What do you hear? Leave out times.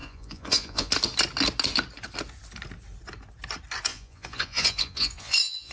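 Irregular metallic clicks and clinks of a socket wrench and bolts as the 13mm bolts of an engine mount are undone.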